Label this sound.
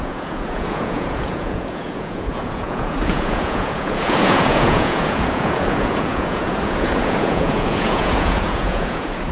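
waves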